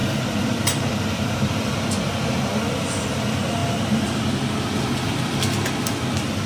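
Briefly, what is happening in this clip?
Noisy kitchen range hood exhaust fan running with a steady whir, with a few sharp clicks of a knife against a wooden cutting board.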